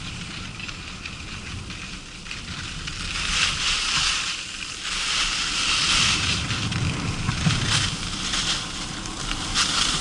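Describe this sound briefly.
Skis scraping and hissing over hard-packed, icy snow during a descent.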